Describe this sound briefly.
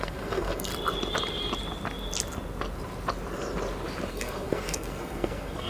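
Fingers mixing rice with fried greens on a plate, with small wet scrapes and clicks.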